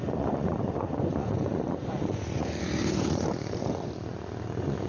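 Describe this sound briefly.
Motorcycle engine running at road speed from the rider's own bike, with wind buffeting the microphone.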